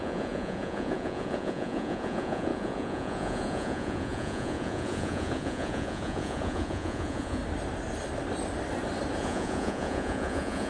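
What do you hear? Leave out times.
HO-scale model trains rolling past on the layout track: a continuous rumble and clatter of small wheels over the rails, with a little squeal.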